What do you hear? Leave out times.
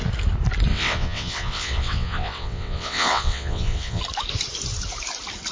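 Lake water trickling and sloshing with scattered small splashes as a fishing net is hauled in.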